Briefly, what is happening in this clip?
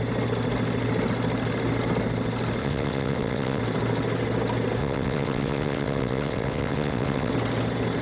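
Embroidery machine stitching steadily, a continuous even run of rapid stitches over a low drone.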